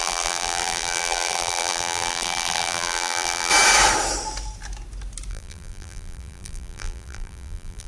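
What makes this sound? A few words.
hair styler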